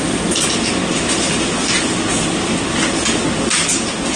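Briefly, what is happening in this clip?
Household items being handled at a kitchen counter.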